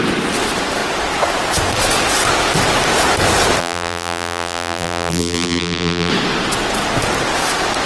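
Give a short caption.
Aikido throws.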